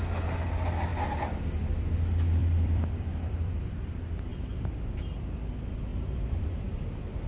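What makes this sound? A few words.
model airplane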